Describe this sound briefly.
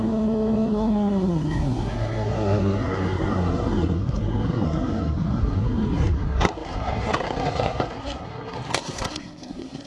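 Powered paraglider trike's engine and propeller running at steady throttle.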